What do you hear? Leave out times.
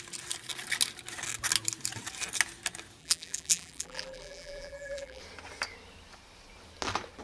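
Plastic wiring connectors for the motorcycle's indicators and plate light being pulled apart and the loose wires handled: irregular small clicks and rattles.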